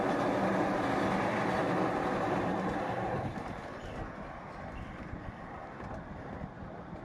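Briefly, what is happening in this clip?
Ride-on miniature railway train rolling along its track.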